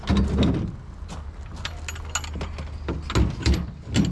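Knocks and clinks of metal fittings being handled on a homemade gasifier's pipework, with several sharp ones in the last second and a half. Under them runs a low steady hum that fades about halfway through.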